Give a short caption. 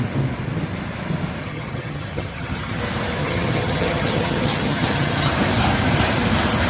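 Open gondola wagons of a freight train rolling past: a steady rumble and clatter of steel wheels on the rails, with a thin wheel squeal coming and going.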